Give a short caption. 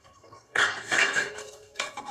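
Chicken pieces tipped from a steel bowl into a pressure cooker of curry gravy, with metal clinks and knocks against the pot rim.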